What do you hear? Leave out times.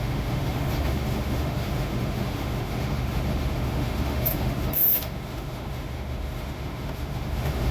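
Steady hum of a garage space heater running.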